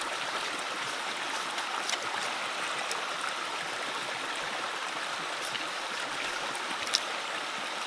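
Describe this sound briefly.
A shallow stream running steadily over rocks, an even rushing of water. About six short sharp clicks stand out at scattered moments.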